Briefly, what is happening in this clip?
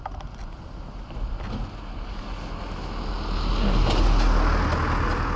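A road vehicle passing by.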